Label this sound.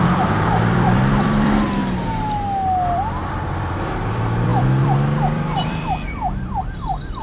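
siren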